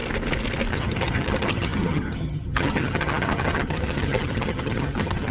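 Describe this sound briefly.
Canyon Spectral:ON e-mountain bike descending a damp gravel and schist trail. Tyres crunch over loose stones while the chain and frame rattle over bumps, with wind rumbling on the microphone.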